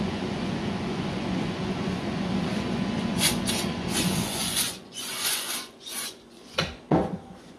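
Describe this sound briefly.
Brake cleaner sprayed in short hissing bursts into the steel vacuum cylinder of a HydroVac brake booster.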